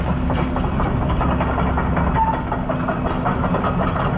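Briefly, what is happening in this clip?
Heavy site machinery engine idling steadily, with light knocks and scrapes as log sections are handled.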